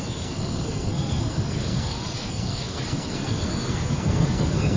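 Edited nature ambience: a steady low rumble of wind-like noise, with faint bird chirps and a short rapid clicking trill about three seconds in.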